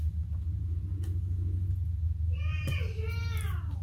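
A cat meowing faintly: one drawn-out call of about a second and a half, past the middle, that rises slightly and then falls in pitch. It sits over a low steady hum, with a sharp click at the very start.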